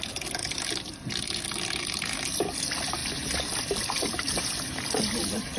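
Tap water running into a plastic basin while a hand rubs and turns chunks of raw meat under the stream, with frequent small splashes and wet slaps.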